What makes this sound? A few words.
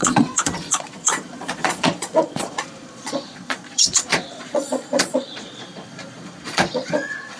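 rooster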